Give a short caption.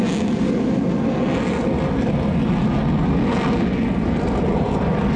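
Mitsubishi F-2 fighter's single F110 turbofan jet engine in flight, a loud, steady rumble of jet noise.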